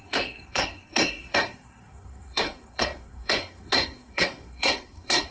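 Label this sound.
hammer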